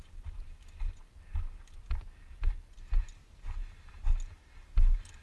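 Footsteps on a gravel canyon floor, about two steps a second, each a dull low thump with a light crunch of small stones.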